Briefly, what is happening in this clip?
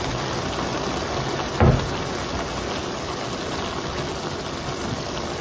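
Sliced beef and onions sizzling steadily in a skillet.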